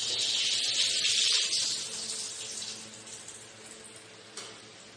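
Gulab jamun balls deep-frying in hot oil in a steel kadai, the oil sizzling loudly for about two seconds as a wire skimmer stirs them, then settling to a lower sizzle. A single light click comes near the end.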